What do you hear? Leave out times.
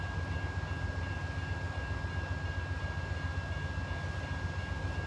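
Amtrak diesel locomotive running with a steady low rumble while stopped or creeping toward a grade crossing. Over it, the crossing's warning bell rings with a steady high tone.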